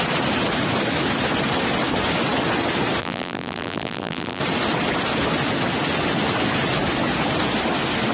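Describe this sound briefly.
Waterfall and water cascading over rocks, a steady even rush with no breaks or changes.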